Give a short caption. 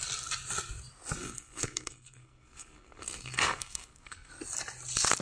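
Footsteps through tall grass and dry fallen coconut fronds, with irregular crunching and rustling at each step.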